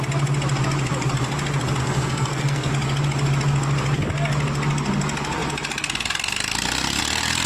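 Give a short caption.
Tractor diesel engines in a tug-of-war pull, the nearest being a Swaraj 855 FE's three-cylinder diesel.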